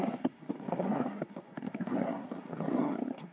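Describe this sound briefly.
Muffled talking, too unclear to make out.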